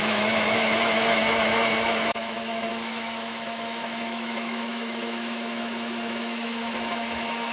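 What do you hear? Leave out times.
Electric blender running, its motor holding a steady whine over a whirring rush.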